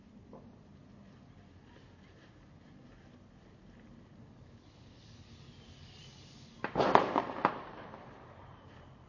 Firecrackers, Small village, Traditional New Year
Zoom H2n MS +XY
9 February 2016, 19:38